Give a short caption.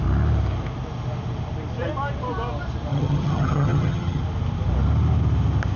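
Off-road 4x4 engines working in deep mud: one engine revs hard.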